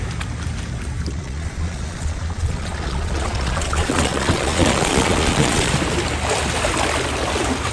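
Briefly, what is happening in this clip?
Small sea waves lapping and washing at the shoreline, a steady rushing wash that swells and eases a couple of times.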